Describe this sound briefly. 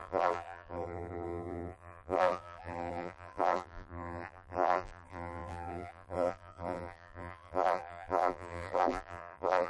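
A large Aksaray Malaklı shepherd dog barking.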